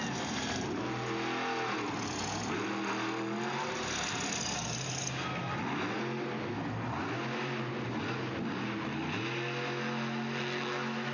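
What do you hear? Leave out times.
Monster truck's big-block engine revving hard, its pitch climbing and falling again and again as the throttle is worked, with steadier stretches at high revs in between.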